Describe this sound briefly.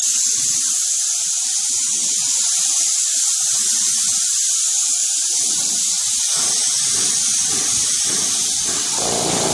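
Gravity-feed spray gun hissing steadily as compressed air atomizes finish onto a wood slab tabletop.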